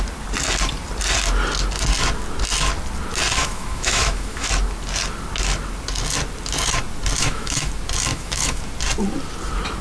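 Palette knife scraping embossing paste across a stencil on card, in repeated short strokes of about three a second.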